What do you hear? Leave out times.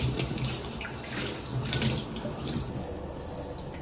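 Kitchen tap running into a stainless-steel sink while dishes are washed and rinsed, with a few short knocks of the dishes against the sink.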